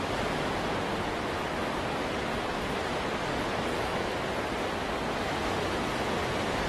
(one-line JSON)
{"title": "Jizazalay, Ponso no Tao - In the cave", "date": "2014-10-29 10:05:00", "description": "In the cave, Sound of the waves, Aboriginal gathering place\nZoom H2n MS+XY", "latitude": "22.08", "longitude": "121.51", "altitude": "78", "timezone": "Asia/Taipei"}